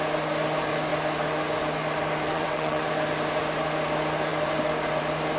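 A steady machine drone with a constant low hum, like a running motor. Over it, a few short rubbing strokes of a pad wiping a wooden belt buckle, from about one and a half to four seconds in.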